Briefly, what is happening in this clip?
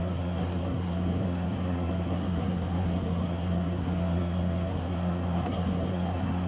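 Takeuchi TL126 compact track loader's diesel engine running steadily, with a deep, even hum.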